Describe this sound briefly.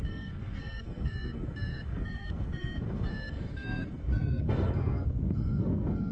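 Wind rushing over the microphone in flight, in loud gusts.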